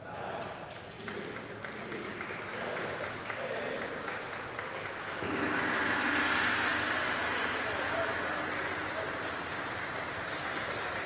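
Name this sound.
gong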